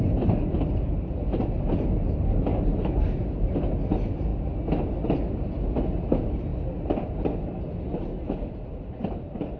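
Wheels of a backyard garden-scale model train rolling on the track, heard from a camera riding on one of the cars: a steady low rumble with irregular sharp clicks as the wheels cross rail joints.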